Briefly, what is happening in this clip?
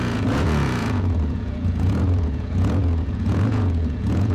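1966 Kawasaki W1 SS 650's four-stroke parallel-twin engine idling steadily.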